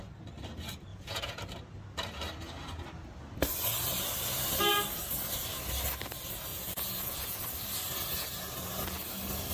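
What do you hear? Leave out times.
Gas welding torch flame hissing steadily as it heats the gearbox casing.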